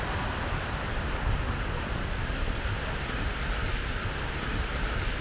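Steady wind noise with a fluttering low rumble and a hiss above it. A single faint tick comes near the end.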